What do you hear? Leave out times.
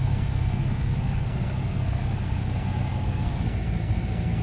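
Cessna 172's piston engine and propeller running steadily in flight, heard from inside the cabin.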